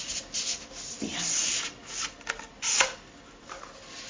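Papery rustling and scraping as a cardboard mailing tube with a paper band around it is handled and opened, with one sharp snap about three seconds in.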